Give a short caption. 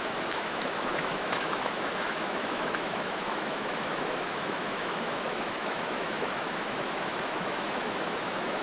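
Shallow rocky stream running.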